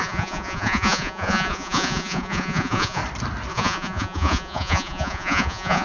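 Two chow chows play-fighting: quiet, irregular scuffling with short dog vocal sounds scattered through.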